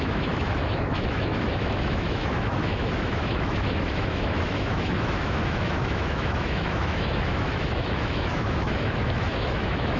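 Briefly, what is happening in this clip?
Heavy wind buffeting the microphone of a camera mounted on a 2018 Honda Goldwing riding at road speed, a steady loud rush over low road and engine rumble.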